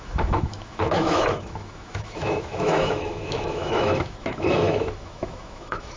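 Hands handling a plastic toy garbage truck close to the microphone: plastic scraping and rubbing in four bursts, with a few sharp clicks in between.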